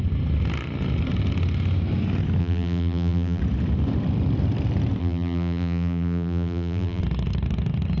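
Motorcycle engines running loudly and steadily, with a brief dip about half a second in.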